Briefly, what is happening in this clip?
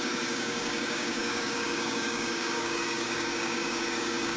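Drill press running steadily as its bit is fed down through a steel plate, drilling one of a row of holes that will be filed into slots; an even motor hum with cutting noise over it.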